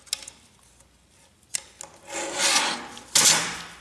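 A few light metal clicks as a pin is worked out of a laser printer fuser unit's metal side bracket with a tool, then two short scraping rubs past halfway as the parts are handled.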